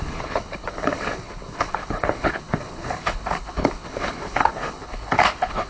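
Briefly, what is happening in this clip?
Scissors cutting through cardboard.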